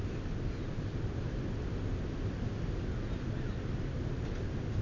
Green Ln, Malton, UK - pheasants leaving roost ...
pheasants leaving roost ... dpa 4060s in parabolic to MixPre3 ... bird calls from ... blackbird ... wren ... robin ... red-legged partridge ... crow ... redwing ... birds start leaving 12.25 ... ish ... much wind through trees ...